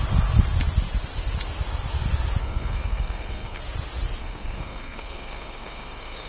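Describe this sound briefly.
Crickets chirring in a steady, high-pitched evening chorus, with low gusts of wind rumbling on the microphone.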